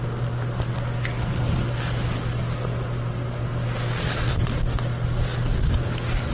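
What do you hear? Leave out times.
Small clicks and taps of a 2 mm hex key on a folding multi-tool working the clamp bolt of a bicycle dropper-post lever on the handlebar.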